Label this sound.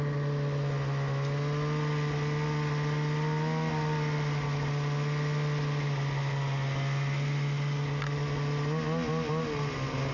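snowmobile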